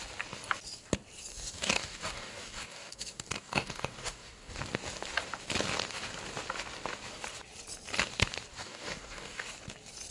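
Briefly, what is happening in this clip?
Reformed gym chalk crunching and crackling as hands squeeze and crush it into powder. The crackles come in dense bursts.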